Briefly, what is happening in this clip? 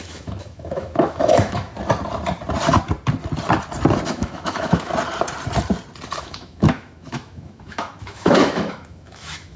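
Plastic shrink wrap crinkling and tearing as it is stripped off a trading-card box.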